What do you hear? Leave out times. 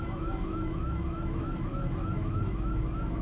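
An Indian EMU local train approaching.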